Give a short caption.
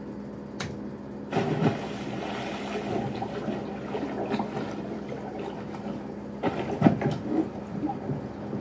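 Casino floor background noise: a low steady hum and haze.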